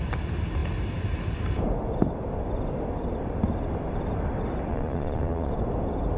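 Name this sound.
cricket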